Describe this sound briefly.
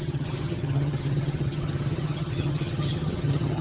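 A motor engine running steadily with a low, evenly pulsing rumble.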